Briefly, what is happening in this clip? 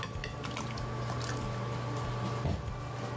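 Induction cooktop humming steadily under a pan of potatoes in water, with knocks and clinks of the pan and cookware.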